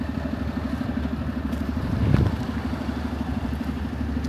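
An engine idling steadily with a fast, even putter, swelling briefly louder about two and a half seconds in.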